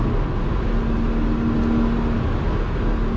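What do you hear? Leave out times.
Porsche 718 Cayman GTS 4.0's naturally aspirated 4.0-litre flat-six pulling hard, its note climbing through the revs and dropping back at each gear change, several times over. A steady low rumble of road noise lies underneath.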